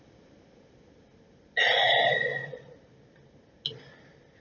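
A man's audible sigh about two seconds in, a breathy exhale that fades over about a second, followed by a brief click near the end.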